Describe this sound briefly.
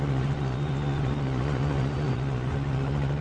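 Light helicopter in flight, heard from inside the cabin: a loud, steady drone of engine and rotor with a strong deep hum that never changes.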